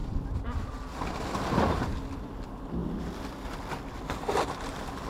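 Rustling and handling noise while rummaging through rubbish bags in a bin, with two louder rustles about two seconds in and near the end, over a low rumble of wind on the microphone.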